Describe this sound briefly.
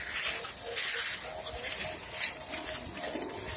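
Dry fallen leaves rustling and crunching in irregular bursts as an RC rock crawler drives over the leaf-covered ground, with someone following on foot through the leaves.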